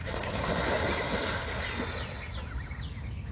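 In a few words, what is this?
geese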